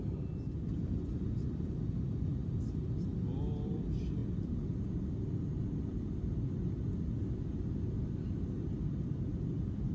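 Steady low rumble of airliner cabin noise, engine and airflow noise of an Airbus A321-231 with IAE V2500 turbofans on its descent, heard inside the cabin at a window seat.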